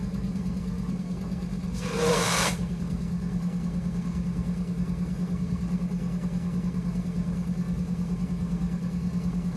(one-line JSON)
{"title": "Freight Engine, Memorial Park, Houston, TX - Freight Engine", "date": "2013-03-23 03:20:00", "description": "Idling iron beast, doing what it does.\nCA14 omnis (spaced)> Sony PCM D50", "latitude": "29.77", "longitude": "-95.45", "altitude": "23", "timezone": "America/Chicago"}